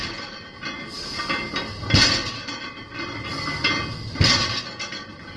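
Loaded barbell with iron plates set down on wooden lifting blocks during block-pull deadlift reps: a clank and thud about every two seconds, three times.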